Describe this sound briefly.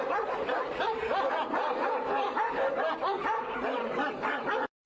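Dogs barking and yipping, many short high calls overlapping and rising and falling in pitch.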